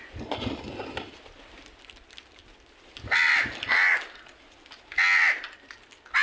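House crows cawing: four loud harsh caws, the first two in quick succession about three seconds in, then two more about a second apart.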